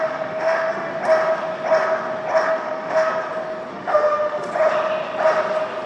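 A dog barking in a steady rhythm, about one and a half barks a second, with a continuous high-pitched whine running between the barks.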